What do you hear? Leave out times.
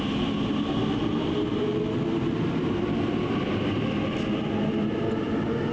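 Class 345 Aventra electric trains pulling away on electric power, traction motors whining over the rumble of the wheels.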